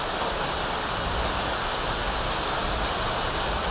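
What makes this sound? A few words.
fan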